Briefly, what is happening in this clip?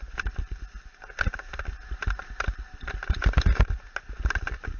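Mountain bike ridden fast over a rough dirt trail: tyres rumbling on the ground, chain and frame rattling, and sharp knocks as the bike hits bumps, several of them loud, with a heavy low rumble on the microphone.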